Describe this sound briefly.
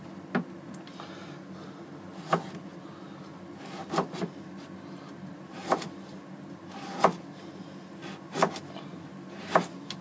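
Kitchen knife slicing a burdock root into thin rounds on a plastic cutting board.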